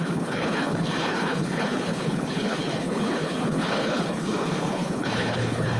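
A person breathing hard close to the microphone, in and out about once a second.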